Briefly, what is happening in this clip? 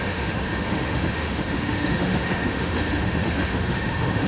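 Freight train cars rolling past.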